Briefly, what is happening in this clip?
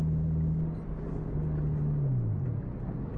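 Vehicle engine and road noise heard from inside a car's cabin at speed.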